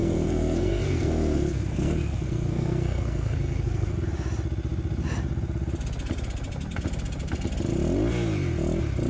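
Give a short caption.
Dirt bike engine revving up and down repeatedly, its pitch rising and falling over and over as the throttle is worked.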